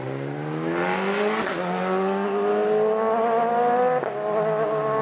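Road-racing motorcycle engine accelerating hard out of a hairpin, its note climbing steadily. Two sharp cracks come about one and a half seconds in and about four seconds in, with the pitch dropping briefly after the second, as the rider shifts up.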